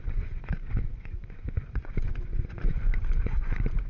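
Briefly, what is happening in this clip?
Mountain bike rolling fast over a rough dirt and stone trail.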